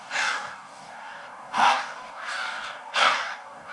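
A man breathing hard right at the microphone, about three deep breaths a second and a half apart, the middle one a short voiced gasp: the excited, adrenaline-charged breathing of a hunter who has just shot a buck.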